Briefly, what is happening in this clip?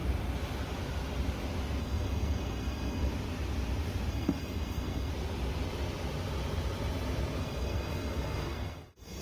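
Steady low rumble and hiss inside the cab of a 2019 Ford F-150 Lariat with the truck switched on, with a few faint clicks along the way.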